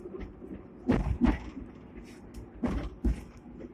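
Hong Kong electric double-deck tram running, heard inside its lower deck: a low rumble with two pairs of heavy knocks and rattles from the car as it rolls along the track.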